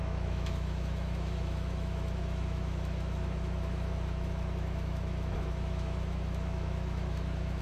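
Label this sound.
engine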